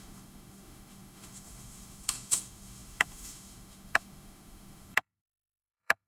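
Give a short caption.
Small clicks and scrapes of fingers handling the laptop's battery cable plug, over a faint steady hiss.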